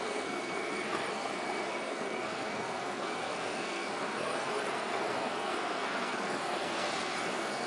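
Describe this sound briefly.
Boeing 747-400D's four General Electric CF6-80C2 turbofans running at taxi thrust.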